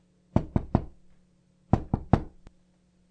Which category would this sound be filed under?
Sound effects > Vehicles